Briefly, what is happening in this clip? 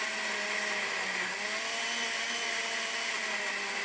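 Countertop jug blender running on its puree setting, churning a thick banana-and-zucchini puree. The motor runs loud and steady, its pitch sagging and recovering a couple of times as the load shifts.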